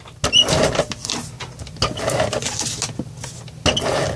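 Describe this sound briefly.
Sheets of cardstock and paper being shuffled and laid down on a desk, with an adhesive tape runner rolled across the paper: irregular rustles and sharp little clicks throughout.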